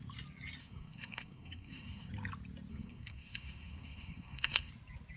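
Footsteps squelching through wet mangrove mud and brush over a steady low rumble, with scattered small clicks. One sharp crack, the loudest sound, comes near the end.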